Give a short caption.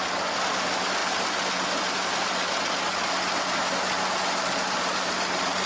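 Combine harvester running steadily: a loud, constant engine drone with a steady hum that does not change.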